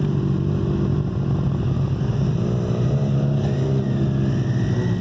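BMW touring motorcycle with a sidecar rolling slowly past, its engine running with a steady low hum, along with the engine of a Chevrolet SSR pickup driving up. A thin whine drifts up and down for the last second or so.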